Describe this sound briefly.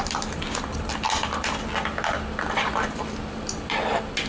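Light, irregular clicks, taps and brief scrapes of plastic takeout bento containers and utensils being handled.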